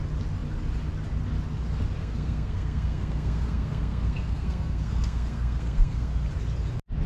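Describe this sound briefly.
Steady low rumble of wind buffeting the microphone, with a few faint clicks.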